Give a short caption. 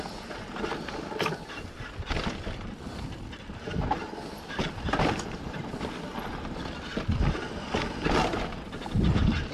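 Mountain bike rolling down a dirt forest trail: tyre noise on dirt with frequent sharp knocks and rattles from the bike over bumps.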